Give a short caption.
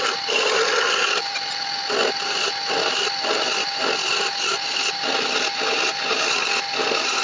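Wood lathe running with a steady hum while a file is held against the spinning wooden spindle, giving a continuous rasping scrape with rapid clicks and rattles. The scraping eases off briefly a few times as the file is lifted and reset.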